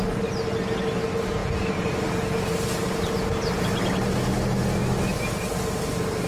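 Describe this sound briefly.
Steady insect buzzing in the bush, one even droning tone throughout, with a few faint bird chirps scattered through it.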